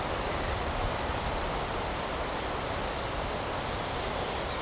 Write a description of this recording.
Soundscape from the bottom of the dry stream. Wind is blowing, birds are singing and screaming, rare fly is buzzing... Some distant sounds like cars and train can be heard. Recorded with Zoom H2n, surround 2ch mode